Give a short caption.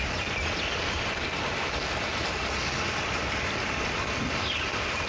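Steady rain falling on a flooded street's standing water.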